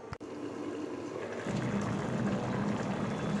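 Mutton curry simmering in a stainless steel pot: a faint, steady bubbling that gets a little louder about halfway through, after a single sharp click about half a second in.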